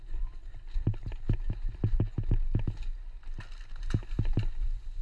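Downhill mountain bike clattering over a rough, rooty dirt trail: a quick, irregular run of sharp knocks and rattles as the wheels and frame take the bumps, over a steady low rumble.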